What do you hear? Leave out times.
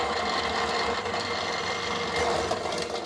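Electric ice crusher running, its motor grinding ice cubes into crushed ice that pours into a steel bowl.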